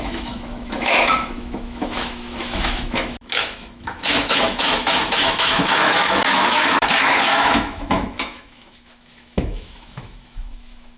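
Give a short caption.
Plywood cabinet panels being handled and clamped together: a run of knocks and clicks from the boards and the ratcheting of bar clamps.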